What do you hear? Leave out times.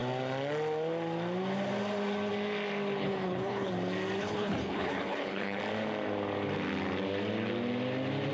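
Several stock front-wheel-drive cars racing on a dirt track, their engines overlapping and revving up and down as they accelerate and lift through the turns.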